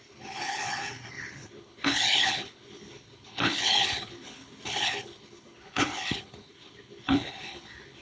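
Knife cutting a rolled sheet of dough into strips on a wooden board: a few short scraping strokes and three sharp taps of the blade on the board.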